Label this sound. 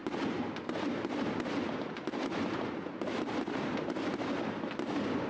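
fireworks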